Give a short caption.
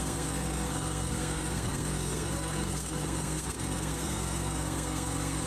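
A faint, steady hum and buzz with a high hiss, unchanging throughout, with no distinct impacts or changes in pitch.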